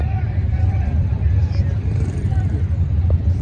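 Steady low rumble of modern Hemi V8 drag cars idling at the starting line, heard from the grandstand, with faint voices in the background.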